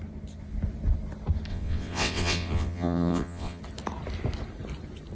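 Yorkshire terrier giving one short vocal sound about halfway through, a brief whine asking for help to get his ball, amid a few faint taps and clicks.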